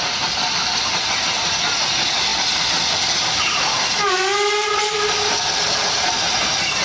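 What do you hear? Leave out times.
1925 Côtes-du-Nord steam locomotive hissing steadily as it approaches and passes.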